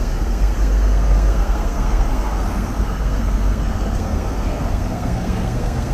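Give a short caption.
Steady road traffic from cars driving along a busy multi-lane avenue: an even wash of noise, mostly low in pitch, with no single pass standing out.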